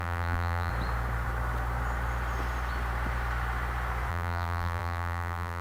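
Small birds chirping in short quick groups of three or four notes, over a steady low hum of distant machinery.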